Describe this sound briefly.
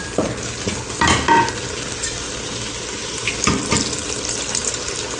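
A wooden spoon stirs rice cooking in a granite-coated pot over a steady sizzle, knocking against the pot several times.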